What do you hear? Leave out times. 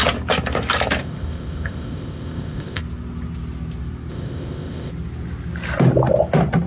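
Die-cast toy cars knocking against each other and a plastic tub.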